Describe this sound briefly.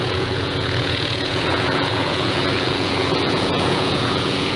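An engine running steadily: a low hum with a constant pitch that shifts slightly a couple of times, over a broad hiss.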